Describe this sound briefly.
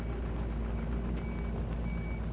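Mini excavator's diesel engine running steadily while its travel alarm beeps at a regular pace as the machine tracks along with the blade down, pushing dirt to grade.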